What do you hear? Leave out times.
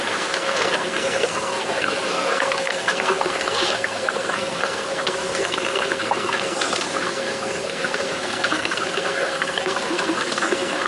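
A kayak being paddled: faint splashing and dripping of the paddle blade in the water, with a thin steady hum underneath.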